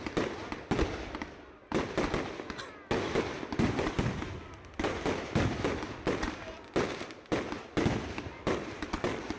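Aerial fireworks shells bursting one after another in a steady barrage, about two sharp bangs a second, each trailing off with crackle and echo before the next.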